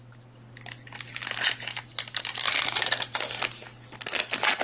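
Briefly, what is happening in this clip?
Packaging being torn and crinkled in three longer spells, with scattered sharp clicks and knocks of handling in between; a faint steady hum runs underneath.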